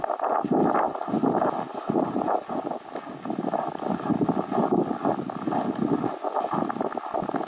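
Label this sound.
footsteps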